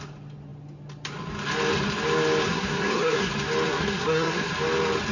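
Kitchen blender motor blending red chile: it drops briefly, clicks about half a second in, then runs loud again with its pitch swelling and fading in regular pulses as it labours. The blender is struggling to cope with the chile.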